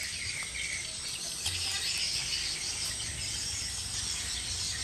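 Outdoor ambience: steady high-pitched insect chirping over a constant low rumble.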